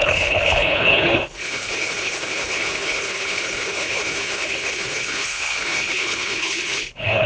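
Electric hand mixer running, its beaters whisking a batter of creamed butter, sugar and egg: a steady motor whine over a low hum. About a second in, the sound switches abruptly to an even, hissy whir with a thin high tone, then switches back shortly before the end.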